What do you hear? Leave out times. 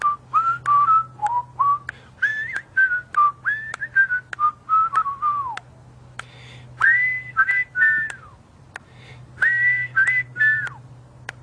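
A tune whistled in short notes that slide up and down, with sharp clicks between the notes.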